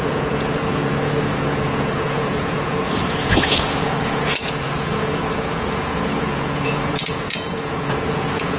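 Klein ratcheting wire crimper clicking shut on heat-shrink butt connectors, a quick cluster of sharp clicks near the end, over a steady mechanical hum; a couple of lone handling clicks come earlier.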